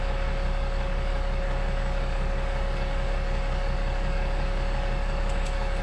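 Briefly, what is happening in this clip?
Hough H80B wheel loader's air horn blowing loud in a string of short toots and long blasts.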